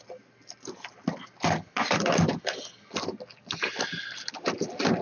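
Cardboard hobby boxes knocking and sliding against one another as they are shifted and one is pulled from a stack. There is a string of short knocks and scrapes, loudest about two seconds in, and a brief scraping slide near the end.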